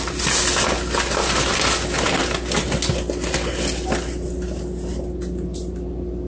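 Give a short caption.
Yellow cornmeal being scooped and measured into a measuring cup by hand.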